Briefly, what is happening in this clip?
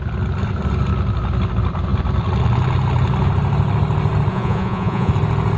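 Modified Volvo 240 race car's engine launching from the line and accelerating hard.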